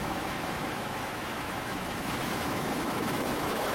尚海灘, Zhubei City, Hsinchu County - beach
in the beach, Sound of the waves, High tide time
Zoom H2n MS+XY
Hsinchu County, Taiwan, 26 August 2017